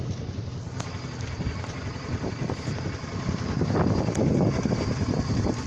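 Yamaha V6 200 outboard motor running steadily at speed, with wind buffeting the microphone. It grows louder about three and a half seconds in.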